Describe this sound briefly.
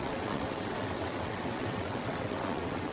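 Octagonal snack seasoning drums turning on a food-processing line, with filled pillow snacks tumbling inside: a steady rushing mechanical noise over a low motor hum.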